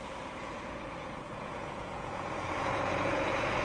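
A race truck driving past close by: a steady engine and road noise that swells to its loudest about three seconds in.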